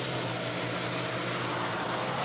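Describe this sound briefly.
Off-road 4x4's engine running with a steady, unchanging note.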